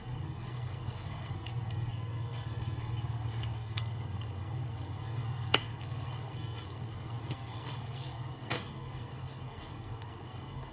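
iPhone 7 display assembly snapping into the phone's frame as it is pressed shut by hand: one sharp click about halfway through and a softer one some three seconds later, with light handling ticks, over a steady low background hum.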